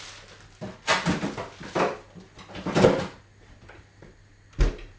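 Frozen food packets and freezer drawers being handled: three short rustling, scraping bursts about a second apart, then a dull thump near the end.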